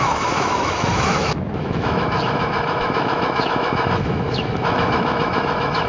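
Heng Long RC Panther tank (Torro edition) running, its built-in sound unit playing a steady simulated tank-engine sound. The sound breaks off briefly about one and a half seconds in and again near the end.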